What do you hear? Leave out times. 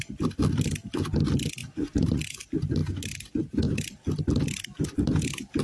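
A hand ratchet clicking as it is worked back and forth in quick strokes, driving a fastener on a power steering box. There are a few brief pauses.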